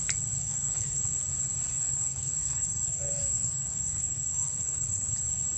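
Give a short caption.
Steady high-pitched drone of insects, crickets or cicadas, with a few faint short chirps now and then.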